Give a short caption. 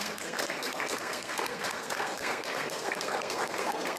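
Audience applauding.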